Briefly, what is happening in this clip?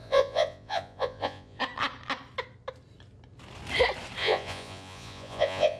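A person laughing in short, repeated bursts.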